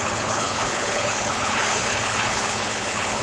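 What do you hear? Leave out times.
Steady low engine drone over a constant rushing noise.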